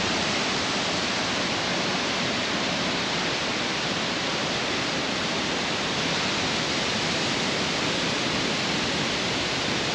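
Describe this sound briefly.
Large waterfall in full flow: a loud, steady rush of falling and churning water.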